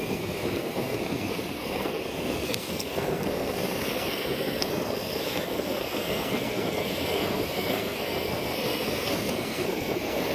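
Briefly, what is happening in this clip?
Steady wind noise buffeting the microphone, mixed with waves breaking and washing up the shore.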